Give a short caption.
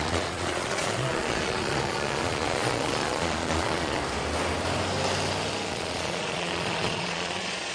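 Several school bus engines running and revving, their pitch rising and falling as the buses drive and push into one another.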